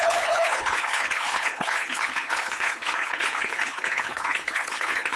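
Audience applauding: many hands clapping in a dense, steady patter that thins slightly near the end.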